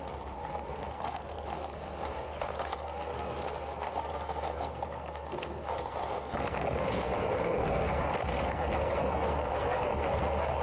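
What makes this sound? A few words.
toy truck wheels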